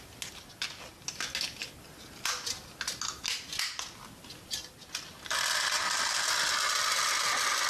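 Clicks and knocks of AA batteries being fitted into a 1970s radio-controlled toy car. About five and a half seconds in, the car's small electric drive motor starts and runs steadily, unloaded, with the car held upside down off the bench.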